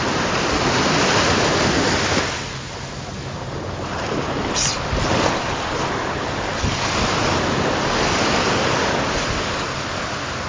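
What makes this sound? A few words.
ocean waves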